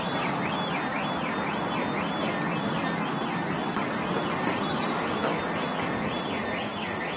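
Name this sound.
warbling tone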